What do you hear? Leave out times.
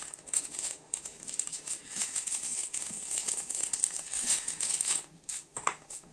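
Thin clear plastic wrapper crinkling and crackling as fingers peel and tear it open.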